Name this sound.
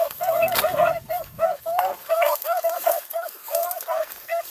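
hound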